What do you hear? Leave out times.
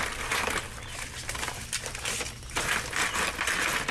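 Lava rock being emptied from a plastic bag and shifted by hand in a plastic 5-gallon bucket.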